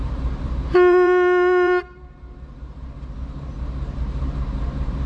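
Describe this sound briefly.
A Dutch barge's engine running steadily.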